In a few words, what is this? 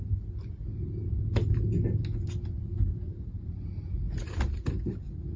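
tapping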